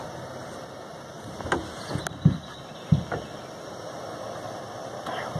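Handheld propane torch hissing steadily as it heats a copper-to-brass joint for soft soldering, with a few light taps and knocks partway through.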